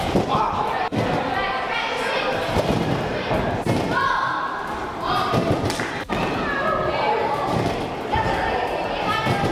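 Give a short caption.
Repeated heavy thumps of people bouncing and landing on trampolines in a large echoing hall, over a steady background of voices.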